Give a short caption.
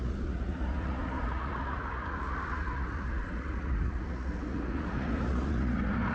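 Street traffic noise, steady.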